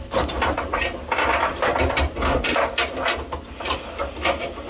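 Hands handling cables and parts inside an open rackmount server case: light, irregular clicks and rustling of wires and connectors against the metal chassis.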